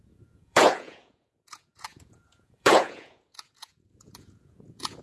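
Two shots from a Sarsılmaz M204 pump-action 12-gauge shotgun firing slugs, about two seconds apart, each a sharp blast with a short decay. After each shot comes a quick double clack as the pump is racked back and forward to chamber the next shell, and one more double clack comes near the end.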